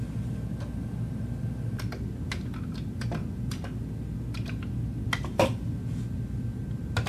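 Commodore 64 keyboard keys clicking as a command is typed: about a dozen faint, irregularly spaced keystrokes over a low steady hum.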